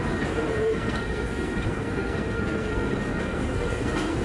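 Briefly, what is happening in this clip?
BNSF local freight train's cars rolling through a road crossing, wheels clattering over the rail joints. The crossing's warning bell rings steadily on top, heard as a set of clear high tones.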